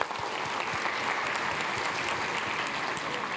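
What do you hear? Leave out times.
Large audience applauding, many hands clapping.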